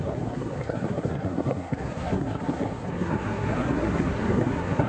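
A boat's engine running steadily, with wind buffeting the microphone.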